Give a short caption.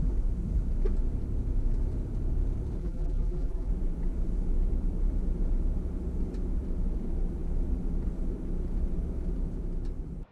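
A car driving, its engine and road noise a steady low rumble heard from inside the cabin.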